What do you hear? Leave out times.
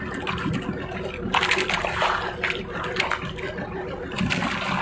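Sea water splashing and rushing against the hull of a moving outrigger fishing boat in irregular surges, over the steady drone of its engine.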